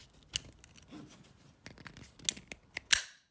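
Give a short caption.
Clicks and clacks of a kite bar's i3 quick release being reconnected: the chicken loop and its plastic and stainless-steel parts knocking together several times.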